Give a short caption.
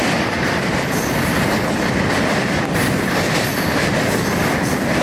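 Passenger train's wheels running on the rails as it crosses a steel truss bridge, a loud steady noise with no break.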